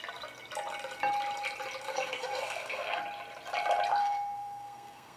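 Water poured in a thin stream from a glass measuring jug into a glass vase, splashing into the water already in it, with a ringing note from the filling vessel. The pour tapers off and stops about three-quarters of the way through.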